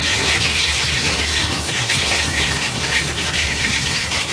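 Hot oil sizzling and crackling steadily around a wire strainer of freshly deep-fried Korean dumplings (gun-mandu) lifted from the fryer, with a steady low hum underneath.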